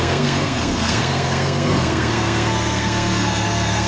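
Lifted mud truck's engine revving hard, its pitch rising and falling over the first couple of seconds, then holding steady at high revs.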